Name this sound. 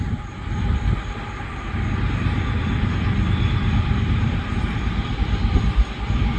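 freight train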